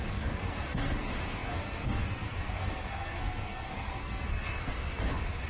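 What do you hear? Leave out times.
Passenger coach of an Indian Railways express rolling slowly along a station platform: a steady low rumble from the wheels.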